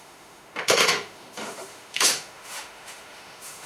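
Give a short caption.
Blue painter's tape peeled off and a long metal straight edge lifted down and handled, in a few short rasping, clattering bursts.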